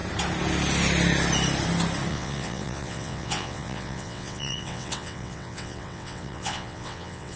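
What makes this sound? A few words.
engine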